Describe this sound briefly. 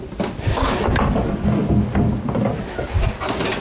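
Heavy desktop PC tower cases being shifted and set down on a shelf: several dull thumps and knocks.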